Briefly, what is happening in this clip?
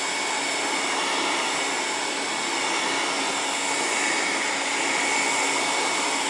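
Handheld heat gun blowing hot air steadily onto heat-shrink tubing to shrink it onto a bicycle seatpost: an even rush of fan noise with a thin high whine.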